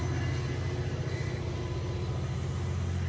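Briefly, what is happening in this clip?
Tri-Rail commuter train hauled by a diesel locomotive rolling by, with a steady low drone from the locomotive's engine and faint thin high squeals over it.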